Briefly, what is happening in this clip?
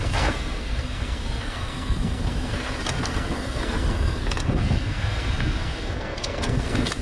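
Trek Session downhill mountain bike ridden fast down a dirt trail: wind rushing over the microphone and knobby tyres rolling and scrubbing on packed dirt, with frequent knocks and rattles from the bike over bumps.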